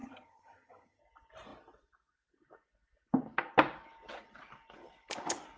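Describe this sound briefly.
A man drinking milk straight from a plastic gallon jug.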